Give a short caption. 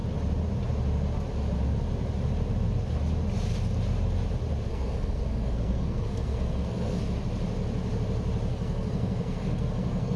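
Khlong Saen Saep canal passenger boat underway, its diesel engine running with a loud, steady low rumble.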